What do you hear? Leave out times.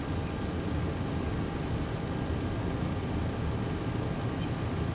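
Steady mechanical drone of a Boeing 737-300 flight deck.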